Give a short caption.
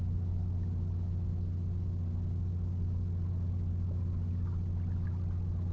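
A steady low mechanical hum at one constant pitch, unchanging throughout.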